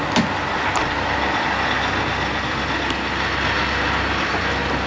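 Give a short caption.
Construction-site ambience: a heavy truck engine running steadily, with a few short, sharp knocks.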